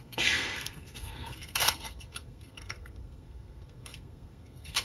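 A pencil scratching along a plastic model car body in two short strokes within the first two seconds, with a few faint clicks of the parts being handled, then near silence.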